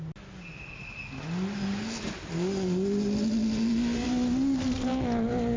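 Rally car engine on a gravel stage, its revs climbing, dipping once at a gear change, then held high and steady as the car approaches and grows louder.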